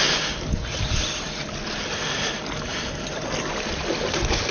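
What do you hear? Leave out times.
Wind buffeting the microphone over waves washing against rocks, with a hooked kingfish thrashing and splashing at the surface again and again.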